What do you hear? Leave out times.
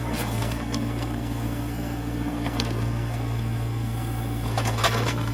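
Hyundai HW60 wheeled excavator's diesel engine running steadily as it works the bucket over loose sand, with a few short knocks and scrapes.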